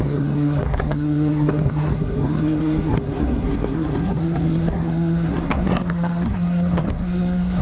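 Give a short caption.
Race car engine heard from inside the cockpit over road and wind noise.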